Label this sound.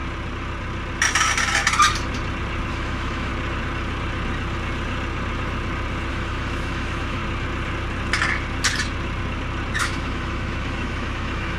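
boom sprayer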